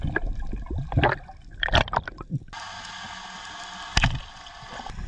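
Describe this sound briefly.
Underwater sound picked up through a camera housing: water rushing and bubbles gurgling, with scattered sharp clicks and knocks.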